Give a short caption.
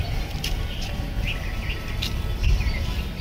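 Small birds chirping in short, scattered calls, some sliding down in pitch, over a steady low rumble with a few faint clicks.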